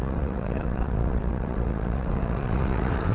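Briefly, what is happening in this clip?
Steady road noise of a motorcycle ride: the bike's engine and wind rushing over the microphone.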